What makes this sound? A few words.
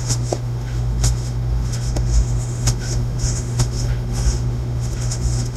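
scratching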